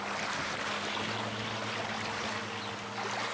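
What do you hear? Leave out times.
Small waves lapping and splashing in irregular swells, with a faint steady low hum underneath.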